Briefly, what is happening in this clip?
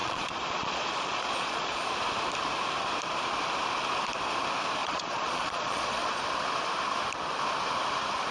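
Mountain torrent rushing over boulders and small cascades.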